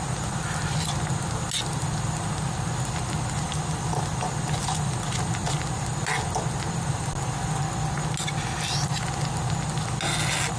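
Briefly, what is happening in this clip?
Pot of vegetables simmering on a tabletop gas burner, a steady bubbling. Now and then metal spoons clink sharply against the small aluminium pot as spoonfuls of tsumire paste are dropped in.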